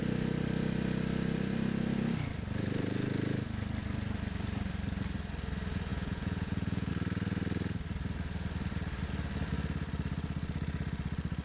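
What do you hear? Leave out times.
CCM Spitfire's single-cylinder motorcycle engine running under way.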